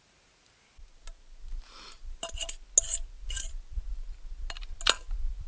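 Utensil clinking and scraping against metal camp cookware while eating: about eight short clinks and scrapes in the middle of the clip, over a low rumble that starts about half a second in.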